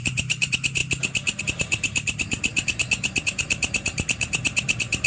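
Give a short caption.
Walang kecek (belalang kerik) insect calling.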